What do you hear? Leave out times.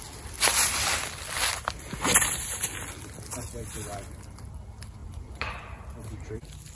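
Footsteps crunching through dry fallen leaves, irregular steps.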